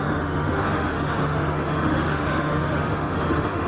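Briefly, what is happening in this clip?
Diesel railcar running along the line, heard from inside the cab: a steady engine drone over wheel and rail noise.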